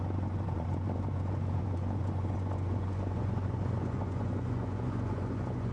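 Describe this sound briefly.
Single-engine Cessna's piston engine and propeller running at takeoff power, heard from inside the cabin during the takeoff roll and climb-out.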